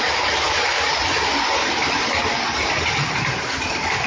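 HO scale model trains running on the layout's track: a steady rolling noise of wheels on the rails.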